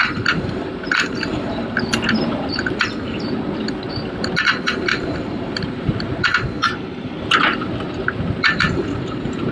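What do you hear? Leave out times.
Folding bike rattling over a paved path: many sharp, irregular metallic clicks and ticks over a steady rolling rumble.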